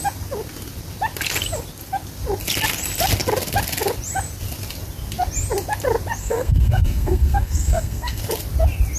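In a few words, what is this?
birds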